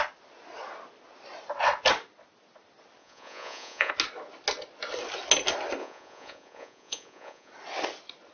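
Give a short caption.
Steel lathe tooling being handled: a series of sharp metallic clinks and taps, several with a short ring, with scraping between them, as centers are fitted into the tailstock quill and the chuck.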